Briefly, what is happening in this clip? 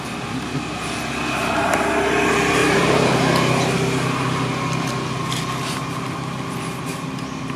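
A motor vehicle passing by.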